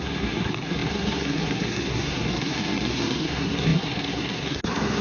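A small engine running steadily at idle, a continuous even drone, with a few light clicks and a soft knock about four seconds in as the grill lid is shut.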